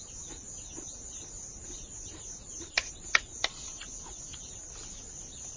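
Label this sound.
insects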